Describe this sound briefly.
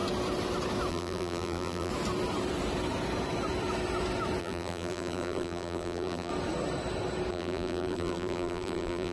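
HDPE double-wall corrugated pipe extrusion line running: a steady machine drone with a constant mid-pitched hum and a few light ticks.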